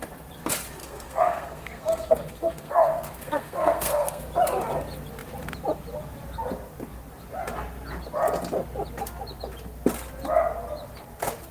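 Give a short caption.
Domestic chickens, a rooster and two hens, pecking rice from a dish: sharp taps of beaks throughout.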